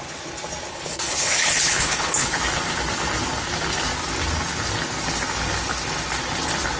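Bajra-sesame tikkis deep-frying in hot oil: a steady sizzle and bubbling with scattered small pops, swelling about a second in.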